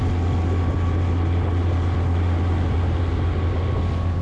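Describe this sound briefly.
Outboard motor on an inflatable boat running at a steady speed, with water and wind noise from the boat moving across the lake.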